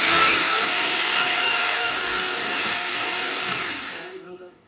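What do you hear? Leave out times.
Handheld electric drill driving a drum-type drain-cleaning cable, spinning the cable in a clogged kitchen sink drain.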